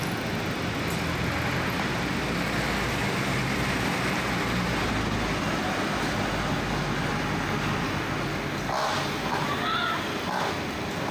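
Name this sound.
traffic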